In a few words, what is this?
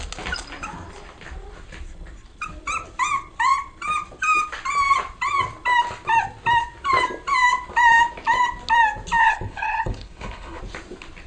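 puppy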